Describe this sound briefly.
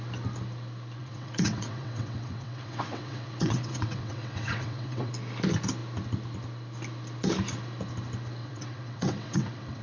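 Typing on a computer keyboard.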